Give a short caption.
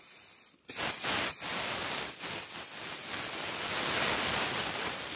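Loud steam hiss from a miniature steam locomotive, steam blowing out at the cylinders as it sets off.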